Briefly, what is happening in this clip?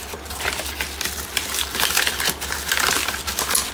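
A paper envelope being opened and handled.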